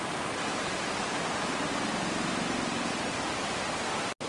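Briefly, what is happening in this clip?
Steady rush of white water from a monsoon-swollen waterfall and rocky cascade.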